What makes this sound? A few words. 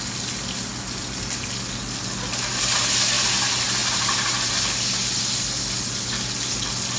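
frying food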